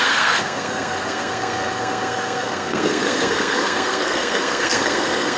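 A wooden spoon stirs chicken and sliced onions sizzling in a pan, cut off after about half a second by a steady hiss from the chicken stew simmering on a gas stove. A single light knock comes near the end.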